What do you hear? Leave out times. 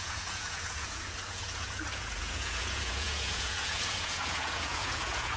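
A small van drives past on a wet, slushy road.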